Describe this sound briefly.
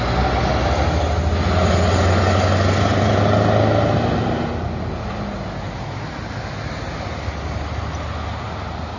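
Scania trucks driving past.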